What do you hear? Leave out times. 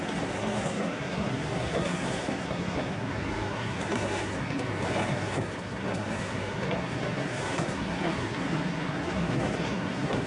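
Hyundai HX300L tracked excavator's diesel engine running steadily under load, with frequent knocks and clatter of broken concrete and brick as its grapple digs into and sorts a rubble pile.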